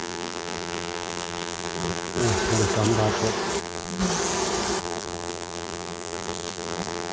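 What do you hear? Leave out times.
Wild honey bees buzzing in a steady hum around their opened nest in a tree hollow, with a few sharp clicks and rustles as the honeycomb is handled.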